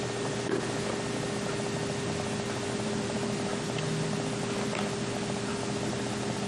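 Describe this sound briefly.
Cardboard lens box being handled: a faint rustle.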